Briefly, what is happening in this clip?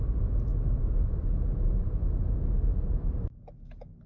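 Toyota Highlander Hybrid's 3.5-litre V6 and hybrid drive heard from inside the cabin under hard acceleration, the engine note rising in pitch over a heavy low rumble of engine and road.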